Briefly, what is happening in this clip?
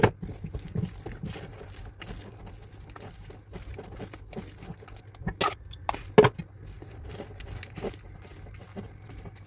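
Wire whisk stirring thick cake batter in a bowl as yogurt is mixed in, a soft wet patter with a few sharp knocks against the bowl.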